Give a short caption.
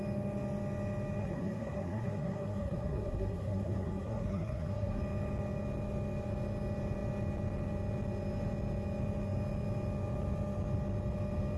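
Helicopter in flight heard from inside the cabin: engine and rotor running steadily, a constant hum with several high whining tones.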